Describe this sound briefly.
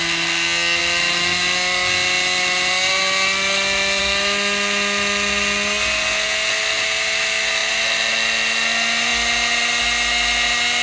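DC motor from an old drill spinning neodymium magnets in a washing-machine drain-pump coil rigged as a generator. It whines with a pitch that rises steadily and grows louder as its supply voltage is turned up.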